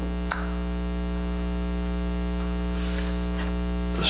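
Steady electrical mains hum in the recording, a buzz with many even overtones, with a single brief click about half a second in.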